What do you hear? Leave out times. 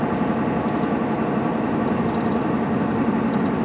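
The Cummins ISM inline-six diesel of a 2010 MCI D4500CL coach running steadily at highway speed, with road noise, heard from inside the passenger cabin.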